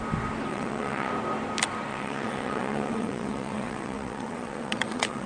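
Jet noise from an Airbus A320neo's Pratt & Whitney PW1100G geared turbofans as the airliner descends overhead on approach: a steady broad rumble with a faint hum that slowly fades as the jet moves away. Wind buffets the microphone at the start, and there are a few short clicks.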